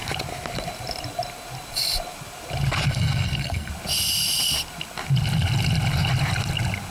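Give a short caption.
Scuba diver breathing through a regulator underwater.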